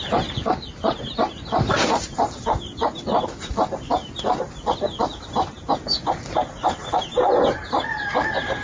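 Mother hen clucking steadily to her chicks, about three short clucks a second, over the chicks' high peeping. Near the end a longer, held call sounds for about two seconds.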